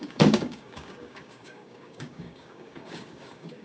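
A man's short, loud vocal noise about half a second in, then a quiet room with a few faint clicks.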